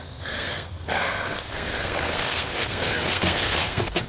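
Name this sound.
breathing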